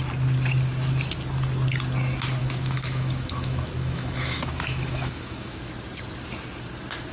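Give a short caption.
Close-up mouth sounds of someone eating sauced seafood such as shrimp: chewing, wet smacks and short sharp clicks.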